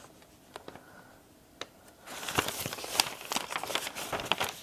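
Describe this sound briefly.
Sheets of printed paper rustling and crinkling as the pages of a knitting pattern are leafed through, in two bouts with a quieter pause between.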